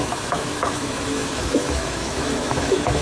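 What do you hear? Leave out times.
Ground beef with bell peppers and onion sizzling in a frying pan while a plastic spoon stirs and breaks it up, with a few short taps and scrapes of the spoon against the pan.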